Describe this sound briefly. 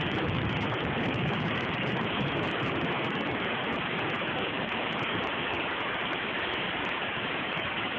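Steady wind rush on the microphone of a camera mounted on a 2002 Suzuki TL1000R sport bike at highway speed, with the bike's engine and road noise under it.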